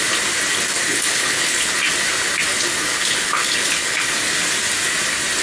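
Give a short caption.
Gram-flour and potato pakoras deep-frying in hot oil in a frying pan: a steady sizzle with many small crackling pops.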